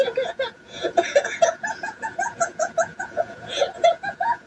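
A man laughing hard, a quick run of 'ha-ha-ha' pulses with short pauses for breath between runs.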